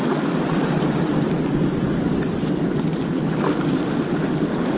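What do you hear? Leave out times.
Sea surf washing steadily on the beach.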